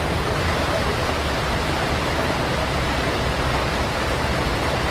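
Steady rain, heard as an even, unbroken hiss with no distinct drops, thunder or surges.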